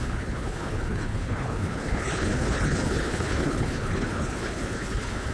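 Ocean surf washing onto the beach, a steady rushing hiss that swells briefly about one and a half seconds in, with wind rumbling on the microphone.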